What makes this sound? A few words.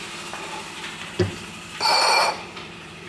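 running water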